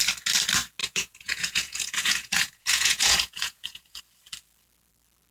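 Clear plastic packaging bag crinkling and rustling in the hands as a squishy toy is pulled out of it, a run of short scratchy crinkles that stops about four seconds in.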